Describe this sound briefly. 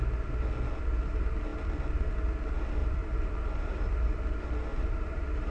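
John Deere 9460RT tracked tractor's diesel engine running steadily under load, heard from inside the cab.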